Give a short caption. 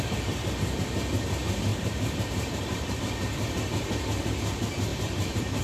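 Passenger train running along the track, heard from inside the coach.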